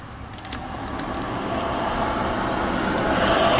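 A passing road vehicle heard from inside a stopped car: a steady rush of tyre and engine noise that grows louder throughout as it approaches.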